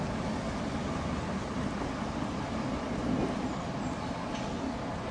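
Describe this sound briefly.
First-generation British Rail diesel railcars running under power, their underfloor diesel engines working, with a horn sounding.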